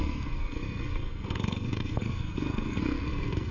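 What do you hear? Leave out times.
Trail motorcycle engine running on a dirt ride, its note rising and falling with the throttle, with clattering and knocks from the bike over rough ground.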